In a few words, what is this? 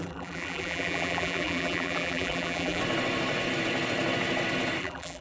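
power feeder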